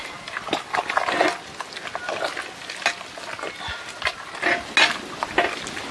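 A metal ladle stirring tomatoes cooking down into paste in a large metal pot, with scattered clinks and scrapes against the pot. One sharp, loud click about five seconds in.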